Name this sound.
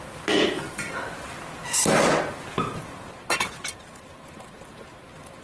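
air chuck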